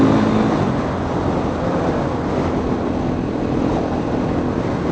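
Supermoto motorcycle riding along at road speed: engine running under a steady rush of wind over the helmet microphone. An engine note is plain at the start and fades about half a second in, leaving mostly the steady rush.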